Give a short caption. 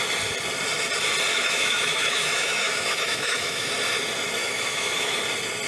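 Handheld gas torch burning with a steady hiss as its flame heats the steering knuckle, expanding it for the tight press fit of a ball-joint adapter.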